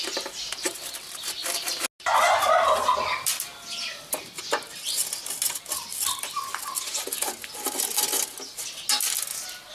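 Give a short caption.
Screws being backed out and the sheet-metal case of a small Wel-D inverter stick welder being handled and lifted off.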